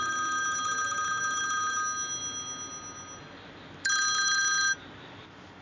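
A telephone ringing twice. The first ring starts at once and fades away over about three seconds; the second, shorter ring comes about three and a half seconds in and cuts off after about a second.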